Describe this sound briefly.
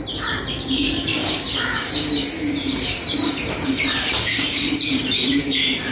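Chicks peeping: many short, high, falling peeps in quick succession, going on throughout.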